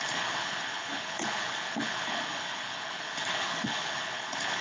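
A few sharp clicks at a computer, with the loudest about one and a half seconds in, another at two seconds and a softer one near four seconds, over a steady hiss.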